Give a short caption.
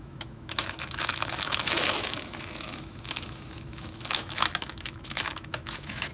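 Crinkly plastic wrapper of a cookie package rustling and crackling in irregular bursts as it is handled and peeled open.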